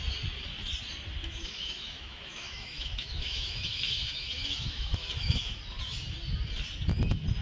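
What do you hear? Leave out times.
Wind rumbling unevenly on the microphone while moving along a street.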